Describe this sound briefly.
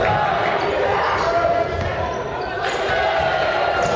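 Basketball game on a hardwood gym court: the ball bouncing on the floor amid players' and bench voices and shouts.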